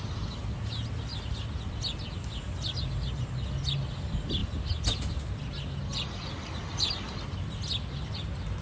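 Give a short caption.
Sparrows chirping over and over against a steady low rumble of city traffic.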